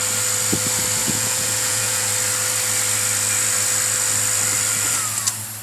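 Air-conditioning blower fan running with a steady whine and rush of air, then winding down in pitch and stopping with a click about five seconds in.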